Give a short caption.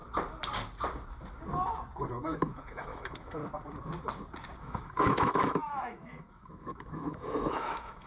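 Airsoft game sounds: a busy run of sharp clicks and knocks from gear and movement.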